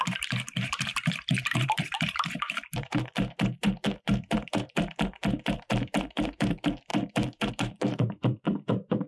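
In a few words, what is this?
whisk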